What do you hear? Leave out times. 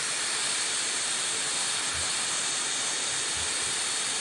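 Hairdryer blowing steadily, an even airy hiss, warming the adhesive under the charging-port flex cable to soften it for removal.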